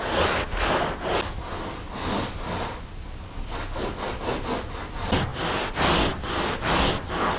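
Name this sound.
rug scrubbing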